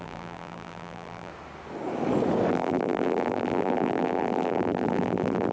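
Penny board wheels rolling over an asphalt path. A steady rolling noise starts about one and a half seconds in, with a few light clicks from bumps in the surface.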